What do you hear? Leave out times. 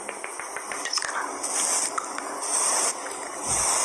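Close-miked ASMR sounds.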